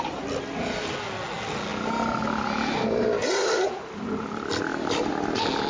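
A colony of South American sea lions calling, bulls roaring over the rest of the herd, loudest in a harsh burst a little past halfway.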